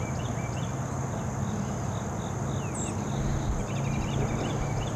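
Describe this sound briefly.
Insect chorus of crickets and katydids: a steady high-pitched drone with repeated rhythmic chirping trills over it, and a low hum underneath at times.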